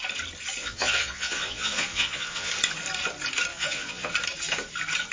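A churning stick (mathani) worked back and forth in a small metal pot of curd to make lassi: a continuous swishing stir with many irregular clicks and knocks of the stick against the pot.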